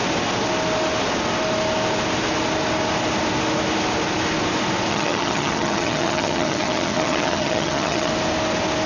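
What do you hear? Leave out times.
Pilot-scale fourdrinier paper machine running, with the paper sheet winding onto the reel: a loud, steady machinery din with a constant hum-like tone through it.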